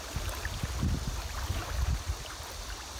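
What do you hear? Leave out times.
Steady rush of river rapids flowing.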